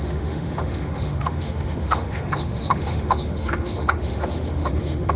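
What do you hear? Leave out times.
Outdoor ambience with low wind rumble on the microphone and a quick run of high, thin chirps.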